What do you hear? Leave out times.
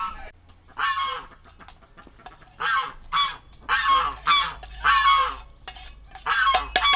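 Farm poultry calling loudly over and over.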